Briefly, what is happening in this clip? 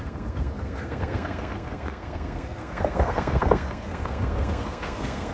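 Wind buffeting the microphone on the deck of a sailboat under sail, over the rush and splash of water along the hull. Gusts and splashes swell several times.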